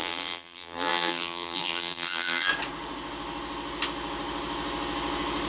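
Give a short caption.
A Serdi 100 valve-seat-and-guide machine drills out a valve guide in a cast-iron Plymouth 318 poly-dome cylinder head. The spindle gives a steady high-pitched whine that sags in pitch briefly several times as the bit bites.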